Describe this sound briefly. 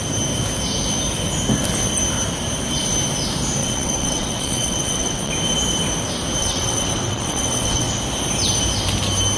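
Steady high-pitched drone of insects.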